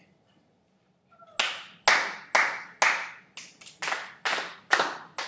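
Hands clapping a short rhythm: about ten sharp claps beginning about one and a half seconds in, mostly evenly spaced, with a quick pair in the middle.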